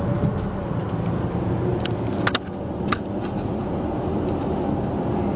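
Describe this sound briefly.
Cabin noise of an Audi Q7 55 TFSI e plug-in hybrid (3.0 petrol V6 with an electric motor) accelerating up to motorway speed: a steady low drone of drivetrain and road.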